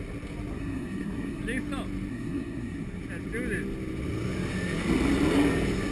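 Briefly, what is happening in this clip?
Sport motorcycle engines running at low speed, revving up and down several times as the bikes pull away and roll slowly.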